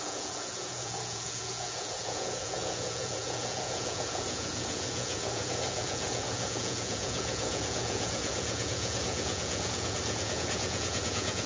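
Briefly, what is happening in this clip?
Electrolux 15 kg top-load washing machine running, its motor humming steadily as the load of clothes turns in the tub.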